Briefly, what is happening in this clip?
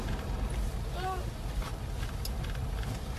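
Car engine and road noise heard from inside the cabin as the car drives.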